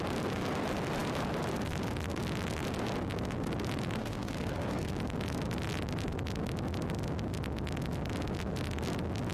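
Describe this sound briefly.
Loud wind rushing over the microphone during a fast descent down a snow slope, mixed with the rasp of sliding and edging over hard, tracked snow.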